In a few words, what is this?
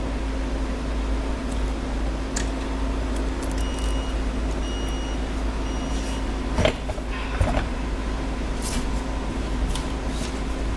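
heat press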